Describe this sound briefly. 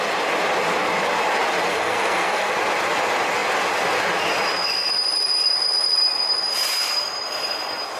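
JR Shikoku KiHa 32 diesel railcar pulling into the station.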